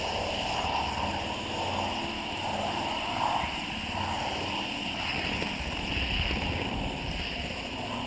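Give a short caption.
Model train running fast along the track.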